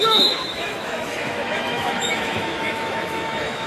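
Basketball bounced on a hardwood court in a large arena, over a steady murmur of crowd and voices, with a short high squeak near the start.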